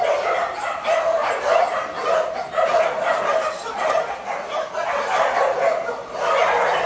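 Many dogs barking and yipping at once in an unbroken, loud chorus of overlapping calls.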